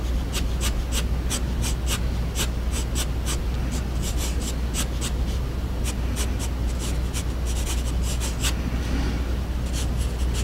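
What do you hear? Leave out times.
Pencil sketching on paper: quiet, scratchy strokes in clusters and quick runs of short strokes.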